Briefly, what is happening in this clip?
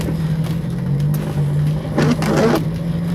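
Car engine idling, heard from inside the cabin as a steady low hum.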